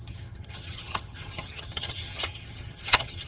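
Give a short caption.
Paper pages and card pockets of a handmade journal being turned and handled: soft rustling and rubbing with a few sharp paper flicks.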